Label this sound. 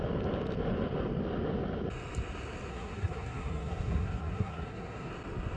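camp stove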